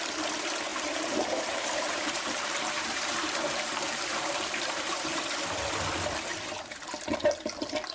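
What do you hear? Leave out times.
Toilet flushing.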